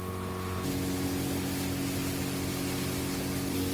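A boat motor running steadily under way, with an even engine tone. The tone shifts abruptly about a second in and again near the end.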